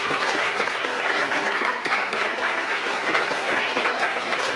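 Audience applauding: steady, dense clapping that dies away near the end.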